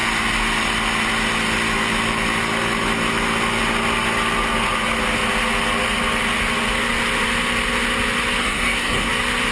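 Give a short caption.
Stock 1972 Honda CB350 parallel-twin engine running hard at racing speed, its pitch climbing and dropping with throttle and gear changes, under a heavy steady rush of wind on a helmet-mounted microphone. The engine will not rev past about 8,500 rpm and falters under full throttle near 8,000 rpm, which the rider suspects is a cam or timing fault.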